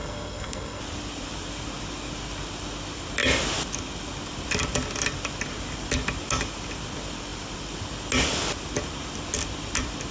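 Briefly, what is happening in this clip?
Single-pin picking of an oval pin-tumbler cylinder lock with a hook pick and tension wrench.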